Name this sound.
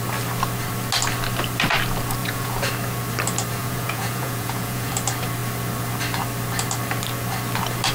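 computer clicks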